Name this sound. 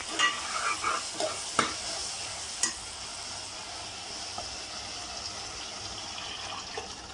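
stirring pot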